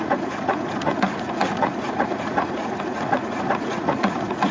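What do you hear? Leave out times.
Juki F600 computerised sewing machine sewing an appliqué stitch around a fabric edge, its needle mechanism running in a fast even rhythm. It sews in two runs.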